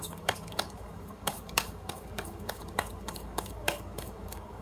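Cards being shuffled and handled by hand: a rapid, irregular series of sharp clicks and snaps as an oracle card is drawn.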